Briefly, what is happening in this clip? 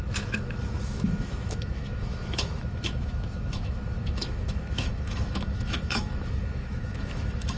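Steel lug nuts clinking together in a gloved hand and clicking against the wheel as they are threaded by hand onto the studs of a steel spare wheel.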